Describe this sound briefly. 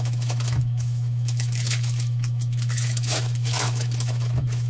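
Foil wrappers of 2018 Topps Gypsy Queen baseball card packs being torn open and crinkled by hand, in irregular crackles, over a steady low electrical hum.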